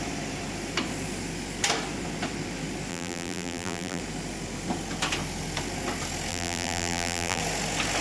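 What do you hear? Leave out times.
Hitachi EX120-5 hydraulic excavator's diesel engine running steadily as the machine works, with scattered sharp cracks and knocks, bunched together in a few stretches, as the bucket shoves a felled oil palm and its fronds.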